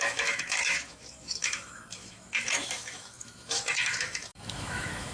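Eggs clicking against one another and against the aluminium pot as they are set into it by hand, in several quick clusters of clicks. Near the end the clicking stops and a steady low background noise takes over.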